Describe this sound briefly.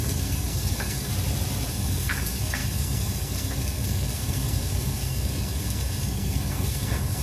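Food frying in a pan while a spoon scrapes and stirs.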